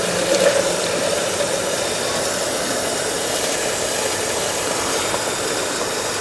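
Kitchen tap running steadily into a plastic measuring jug, turned off near the end. A steady hum from the cooker-hood extractor fan runs underneath.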